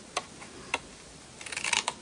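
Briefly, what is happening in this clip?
Small scissors cutting through white cardstock.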